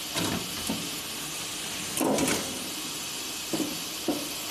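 Cover panel on a CNC router's base being handled and fitted back into place: a handful of short knocks and rattles, the loudest about two seconds in.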